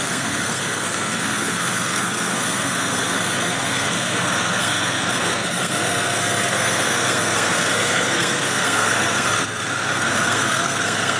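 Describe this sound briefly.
Diesel multiple unit's engines running steadily as the train draws in and stands at the platform, a constant drone with a few steady whining tones over it. It grows slowly louder.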